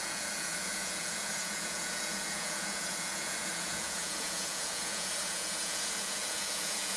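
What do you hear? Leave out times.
Ivatt Class 2 steam locomotive hissing steadily as it stands in steam, with steam escaping from the front by the cylinders. No exhaust beats.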